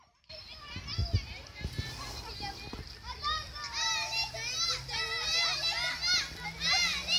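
Children shouting and calling out in high voices, several at once, growing busier from about three and a half seconds in. A couple of dull low thumps come in the first two seconds.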